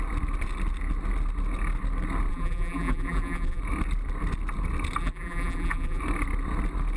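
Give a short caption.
Steady rumble of wind and road vibration on a GoPro HD camera mounted on a moving bicycle, with a few sharp clicks and rattles.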